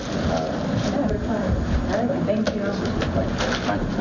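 Indistinct chatter of several people talking among themselves at once, with a few light clicks and knocks.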